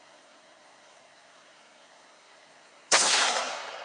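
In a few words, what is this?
rifle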